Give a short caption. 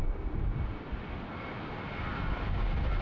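Boeing 737-700's CFM56 jet engines at takeoff thrust during lift-off and climb-out: a loud, steady jet roar with a heavy low rumble.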